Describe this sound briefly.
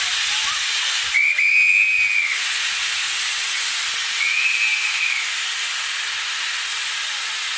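Steam locomotive No. 4, a 2-6-4 tank engine, hissing steadily as steam escapes.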